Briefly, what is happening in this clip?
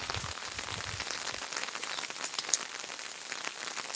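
Steady rain falling.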